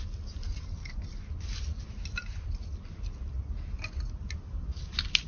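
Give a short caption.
Dry grass and small twigs rustling, crackling and snapping as they are gathered by hand from the ground and pushed into a cinder-block stove, in irregular sharp crackles over a low steady rumble.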